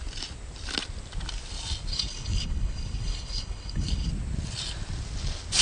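Bare hand working in the snow and slush of an ice-fishing hole: a run of soft crunches and scrapes, with one sharp click about five and a half seconds in.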